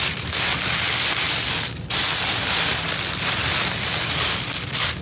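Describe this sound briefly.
Tissue paper being handled and unfolded, crinkling and rustling almost continuously with a few short pauses.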